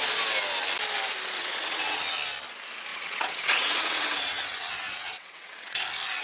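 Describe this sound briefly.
Angle grinder running with a steady whine while its disc grinds the steel cleaver blade, with a few short bursts of grinding after it stops.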